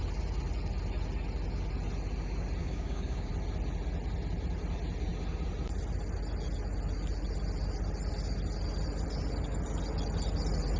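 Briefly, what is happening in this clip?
A steady low rumble throughout.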